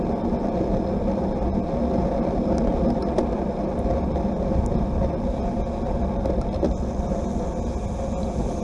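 Steady wind and road noise on an onboard camera riding in a bunch of road racing bikes at about 50 km/h. Two sharp clicks cut through it, about three seconds in and again about six and a half seconds in.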